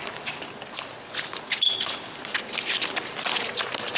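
Players' sneakers running and scuffing on a concrete court, with scattered taps from the soccer ball being kicked and a short high sneaker squeak about two seconds in.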